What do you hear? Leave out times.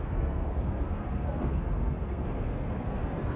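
Steady, loud vehicle rumble with a hiss above it.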